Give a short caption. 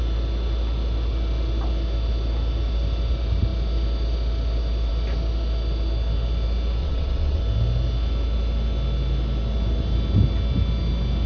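Rollback tow truck idling with a steady low hum.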